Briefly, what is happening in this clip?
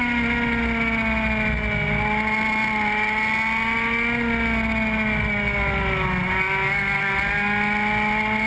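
Go-kart engine running hard on a circuit, its pitch climbing and wavering with the throttle.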